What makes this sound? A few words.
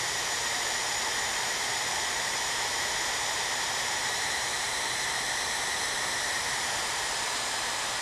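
hair dryer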